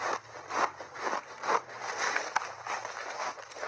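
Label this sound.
ice chewing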